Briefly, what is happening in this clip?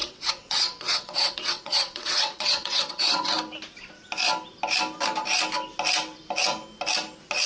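Flaking paint being scraped by hand off a Sonalika tractor's metal front bumper.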